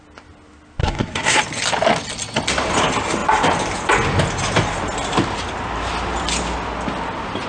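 Keys jangling and clicking as a front door is locked with a key: a run of sharp metallic clicks and rattles over a steady outdoor background hum. They start suddenly about half a second in, after near silence, and thin out in the second half.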